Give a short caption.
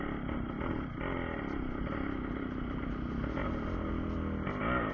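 Yamaha RX 135's single-cylinder two-stroke engine running steadily as the motorcycle is ridden along the road.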